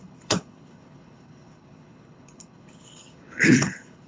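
A single sharp click about half a second in, a few faint ticks, and then, the loudest thing here, a short breathy noise close to the microphone, about four tenths of a second long.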